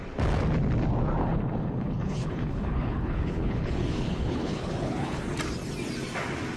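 A loud, continuous explosive rumble with no clear pitch. It starts suddenly about half a second in and jumps louder again near the end.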